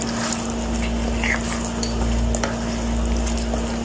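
Wooden spatula stirring a thick sauce with diced potatoes and corn in a nonstick frying pan: soft scraping and squelching with a few faint clicks, over a steady low hum.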